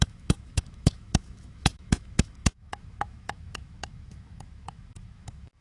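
Wooden pestle pounding chillies and garlic in a clay mortar: a steady run of sharp knocks, about three a second. After a brief break about two and a half seconds in, a second, softer run of knocks follows.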